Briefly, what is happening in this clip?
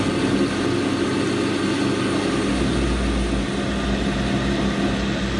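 AL960B metal lathe running with the chuck spinning a metal shaft, a steady motor and gearbox hum. Two stretches of rougher, louder noise as the tool cuts.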